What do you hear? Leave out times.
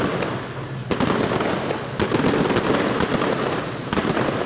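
A dense, loud fireworks barrage: rapid overlapping bangs and crackling from aerial shells and rising comets.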